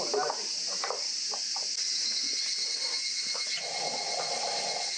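Steady, high-pitched chorus of insects droning without pause, with a few soft clicks and a brief rushing hiss about four seconds in.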